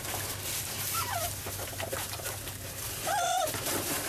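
Young puppies whimpering: three short, high-pitched cries that fall in pitch, the loudest late on, over soft clicking and rustling.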